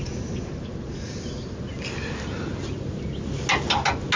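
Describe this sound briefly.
Scattered sharp metallic clicks and clinks of a socket wrench and hand tools on the bumper mounting bolts.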